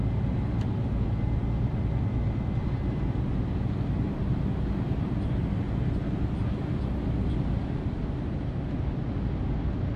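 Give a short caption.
Cab noise of a DAF XG+ truck cruising at steady speed: a constant low engine drone under tyre and road rumble, with a faint high whine for the first part.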